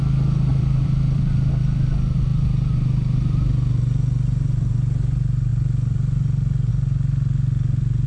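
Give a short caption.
Cafe 400 motorcycle engine running at a steady cruising pace, with wind and road noise.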